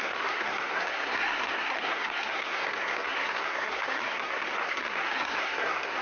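A large audience of school students applauding: dense, steady clapping.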